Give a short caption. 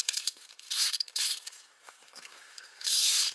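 Via ferrata lanyard carabiners clicking and scraping along a steel safety cable during a climb: an irregular run of sharp metal clicks and short scrapes.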